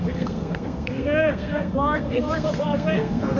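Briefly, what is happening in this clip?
Players on a football pitch shouting and calling to each other at a distance, short shouts scattered throughout over a steady low rumble.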